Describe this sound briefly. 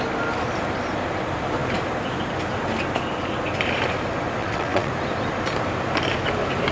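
Steady hiss of cooking on a gas stove: a pot of water at a rolling boil beside a wok of braising fish. A few light knocks come as chunks of sweet potato and yam are slid in from a bamboo basket with a ladle.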